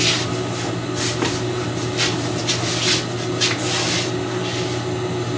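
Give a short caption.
Blackout-lining drapery fabric rustling and swishing as it is handled and folded on a work table, with scattered light clicks and knocks.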